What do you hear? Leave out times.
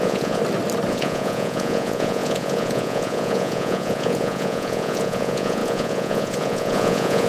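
Steady heavy rain falling on a window and its ledge, a dense patter of individual drops over a continuous hiss.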